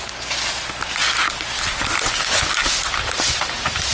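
Footsteps through dry brush, mixed with camera handling: irregular crunches and knocks that start about a second in.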